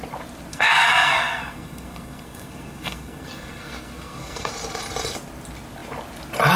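Slurping hot, spicy mala soup broth off a metal spoon. There is one loud slurp about half a second in and quieter mouth sounds after it, then another slurp with a breathy voiced exhale near the end.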